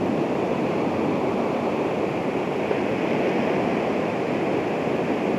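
Steady rush of small surf breaking and washing up a sandy beach.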